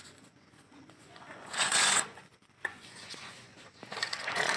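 A toy tractor's wheels rolling and scraping on a concrete floor as a child pushes it, a low uneven rattle with small clicks that grows near the end. A brief hiss comes about two seconds in.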